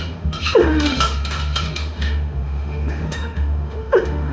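Kitchen utensils clinking and scraping against dishes in quick, irregular knocks, over a steady low hum.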